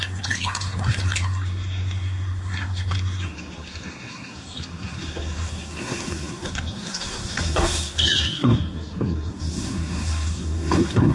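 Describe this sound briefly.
Motor oil pouring from a plastic jug through a funnel into a Jeep Cherokee XJ engine's oil filler, refilling the engine after an oil change.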